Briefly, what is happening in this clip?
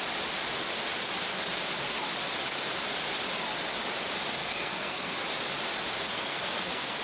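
Many birds chirping and calling in a netted walk-through aviary, opening with a rapid chattering series of high calls.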